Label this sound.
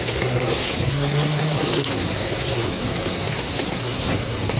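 motorbike engine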